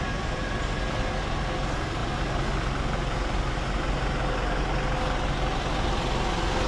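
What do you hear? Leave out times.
Street traffic: motor vehicle engines running steadily.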